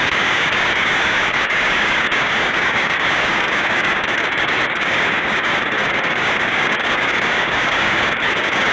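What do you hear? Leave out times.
Heavy hail falling hard, a loud, steady, dense hiss of countless hailstones striking with no let-up.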